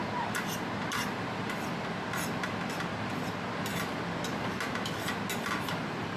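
Metal fork clicking and scraping against a ceramic salad bowl in a handful of light, sharp clicks, the loudest about half a second in and several more close together near the end, over a steady low hum.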